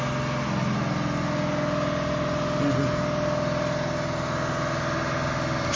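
Steady engine hum with a constant pitch, and a sharp click near the end.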